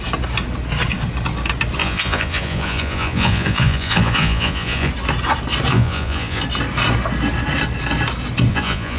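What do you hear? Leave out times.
Scattered small metal clicks, taps and scrapes of aluminium extrusion rails, screws and nuts being handled and slid into position.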